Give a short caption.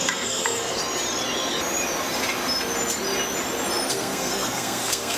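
Chain conveyor of a frying-pan coating line running, a steady mechanical din with wavering high-pitched squeals and scattered metal clicks.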